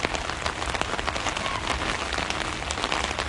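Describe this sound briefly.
Steady rain falling, an even, dense patter of drops that holds throughout.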